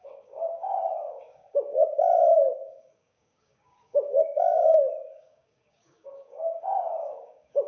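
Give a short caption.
Spotted dove (tekukur) cooing.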